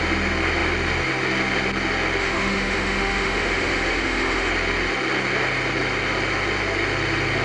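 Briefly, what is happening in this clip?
Radio static hissing from a three-band FM/AM/SW radio as its tuning knob is turned between stations, with a low hum under it that shifts in steps.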